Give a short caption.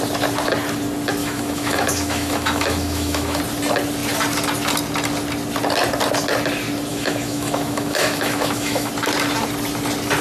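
Irregular plastic taps and clacks of a baby slapping and batting at the tray and toys of a baby activity jumper.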